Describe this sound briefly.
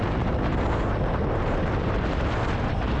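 Wind buffeting an action camera's microphone on a moving Vespa S125 scooter, with the scooter's single-cylinder engine and road noise beneath; a loud, steady rush.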